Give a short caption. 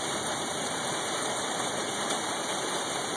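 Steady hiss of light rain falling after a thunderstorm.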